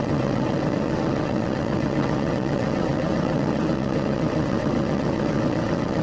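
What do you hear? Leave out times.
Steady engine hum, like an idling engine.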